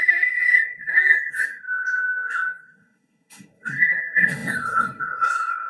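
A man whistling a slow tune to himself in two phrases of held notes that step downward in pitch, with a pause of about a second between them.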